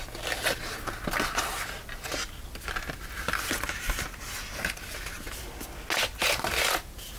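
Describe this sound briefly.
Cardboard packaging being opened by hand: rustling, scraping and small clicks as the taped box flap is worked open.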